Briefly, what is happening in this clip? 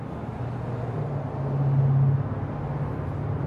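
Steady low hum of a motor vehicle's engine running nearby.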